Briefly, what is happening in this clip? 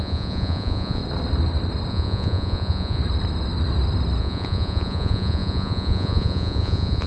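Wind rumbling on an action camera's microphone outdoors, over a steady high-pitched hum.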